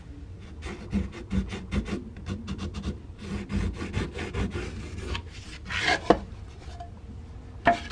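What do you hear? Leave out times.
Pencil tracing around a template onto a block of basswood, the lead scratching and rubbing along the wood.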